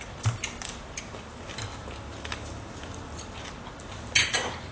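A person eating roasted broccoli: chewing, with small clicks of a metal fork against a plate. A louder clatter of the fork comes about four seconds in.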